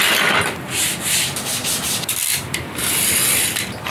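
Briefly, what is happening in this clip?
Hand tools working leather.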